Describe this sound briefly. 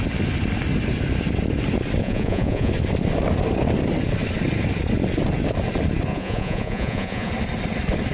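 Mountain bike rolling down a trail.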